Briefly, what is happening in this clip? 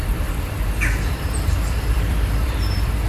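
Small birds chirping now and then, short high calls scattered through, over a steady low rumble.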